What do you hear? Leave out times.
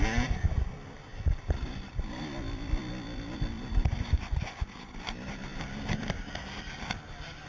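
Motocross dirt bike engine revving hard.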